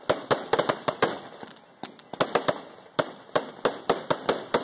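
Fireworks going off: an irregular, rapid string of sharp bangs and cracks, several a second, with a short lull a little before the middle.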